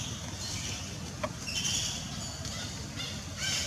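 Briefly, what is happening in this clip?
Outdoor background: a steady low rumble, with three short bursts of high bird twittering and a couple of faint clicks.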